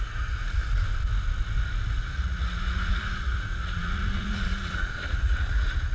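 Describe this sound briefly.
A snowboard sliding down a snowy slope, heard through a GoPro Hero3 Black's microphone: a steady low rumble of wind buffeting the microphone.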